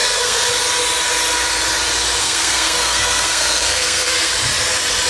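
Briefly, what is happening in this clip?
Hand-held electric wall plastering float (trowel machine) running steadily, its spinning disc pad rubbing over fresh plaster render on a wall. A steady motor whine sits over a continuous rough rubbing noise.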